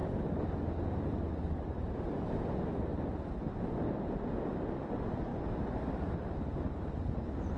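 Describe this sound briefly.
Wind rushing over the microphone of a camera on a moving motorcycle.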